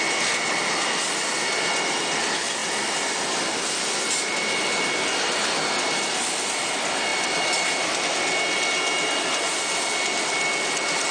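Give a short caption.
Facial tissue making machine running: a steady, dense mechanical noise of rollers and folding gear, with a thin high whine held throughout.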